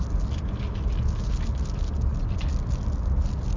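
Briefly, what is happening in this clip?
Light rustling and crackling of a foxtail grass stem as a kitten bites and bats at it, with many quick small clicks over a steady low rumble.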